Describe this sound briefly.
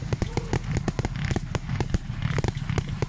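Firework battery going off.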